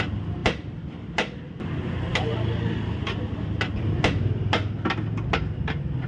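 Repeated sharp knocks at irregular intervals, about two a second, over a steady low hum.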